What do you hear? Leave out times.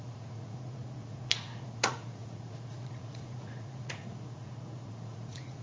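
Hands striking together while signing.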